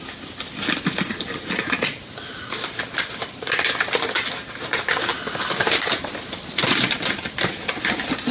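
Newspaper packing being unwrapped and crumpled by hand. Irregular crinkling and rustling comes in quick bursts from about half a second in until near the end.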